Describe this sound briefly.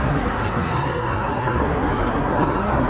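Steady city street traffic: the even rumble of passing cars and buses.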